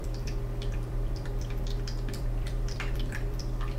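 Room background: a steady low hum with faint, irregular high ticks scattered through it, a few a second.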